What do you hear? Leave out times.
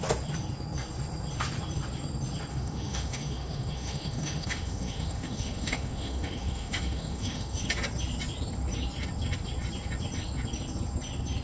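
Steady high-pitched insect chorus, with scattered light clicks and clinks of steel wrenches on a bicycle's nuts and frame.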